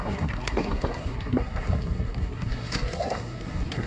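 Water splashing and dripping in short, irregular splashes as a large cutthroat trout is brought into a landing net, over a steady low rumble.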